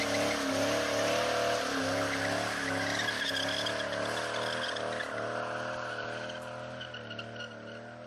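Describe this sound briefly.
Pontiac Firebird's LT1 5.7-litre V8 through a 3-inch Magnaflow exhaust, held at high revs during a burnout, with the rear tyres squealing.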